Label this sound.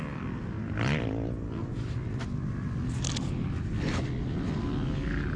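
dirt bike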